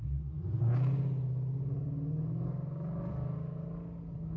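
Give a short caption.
Car engine revving and accelerating hard, heard from inside the cabin.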